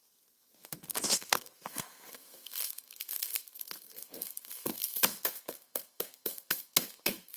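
Food packaging being handled and torn open: a quick, irregular series of crinkles and crackles starting about half a second in.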